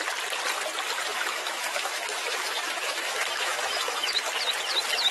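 Soft running water like a stream. About four seconds in, a run of quick downward-sliding chirps, about three a second, starts and grows louder.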